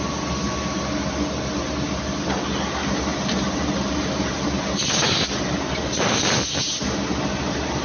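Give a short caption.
Machine-shop noise of gear-cutting machinery running.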